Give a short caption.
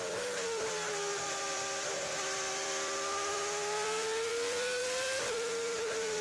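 Onboard sound of a Williams Formula One car's Renault V10 engine at racing speed. The note repeatedly sinks in long falls and climbs again, with sudden steps at the gear changes, as the car slows for corners and accelerates out of them.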